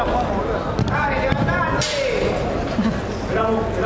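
Players' shouts and calls during an indoor five-a-side football game, with one sharp ball strike about two seconds in that rings on in the hall.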